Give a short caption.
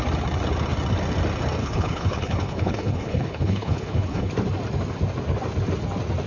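Jaw crusher running and crushing rock, a continuous dense run of rapid knocks and crunching stone over a steady machine drone.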